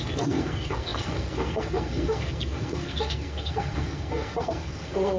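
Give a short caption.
Two-day-old Muscovy ducklings peeping: short high calls in quick, irregular succession, with some lower, fuller calls mixed in.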